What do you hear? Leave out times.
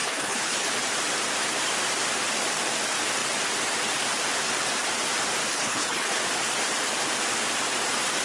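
Small mountain creek cascading down a steep rocky bed in a run of little falls: a steady, loud rush of whitewater.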